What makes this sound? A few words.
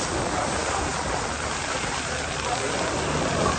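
boat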